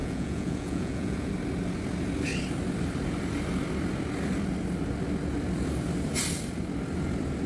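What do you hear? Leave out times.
Flatbed tow truck's engine running steadily while its hydraulic bed, loaded with a car, tilts back down.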